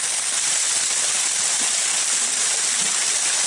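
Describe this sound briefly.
Steady rushing hiss of shallow water running over stones in a small channel.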